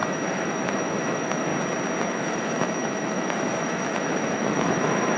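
Steady engine and wind noise inside a light airplane's cockpit in flight, heard as an even hiss through the headset intercom, with a faint steady high whine.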